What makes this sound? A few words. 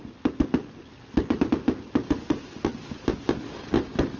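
fireworks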